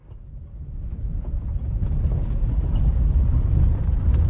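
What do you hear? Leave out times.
Safari vehicle driving along a forest track: a steady low rumble of engine and road noise with wind on the microphone.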